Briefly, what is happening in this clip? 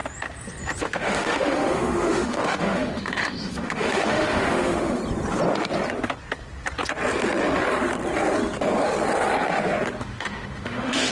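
Skateboard wheels rolling over rough asphalt and concrete, the rumble swelling and fading with each run, broken by many sharp clacks of the board striking the ground during trick attempts.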